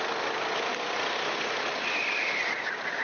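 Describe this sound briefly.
Racing kart engine running at speed, its pitch rising and falling through the corners.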